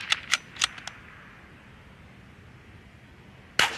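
A RimX bolt-action .22 LR rifle: a quick run of metallic clicks in the first second as the bolt is worked, then a single sharp shot near the end.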